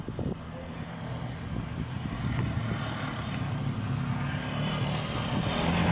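Motor vehicle engine running nearby, a steady low hum with a rush of noise that grows steadily louder as it approaches.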